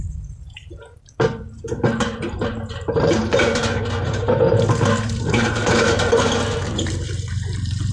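Hand pump worked by a buffalo's horns: after a sharp knock about one and a half seconds in, the handle knocks and clanks repeatedly while water spurts from the spout and splashes, then the sound tails off near the end.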